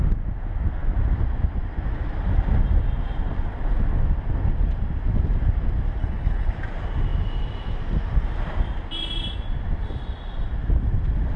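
Wind buffeting the microphone at an open vehicle window, over the rumble of the moving vehicle on the road. A short vehicle horn toot sounds about nine seconds in, with a fainter toot just before.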